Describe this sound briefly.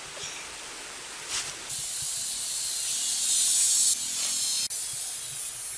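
Steady high hiss of outdoor ambience.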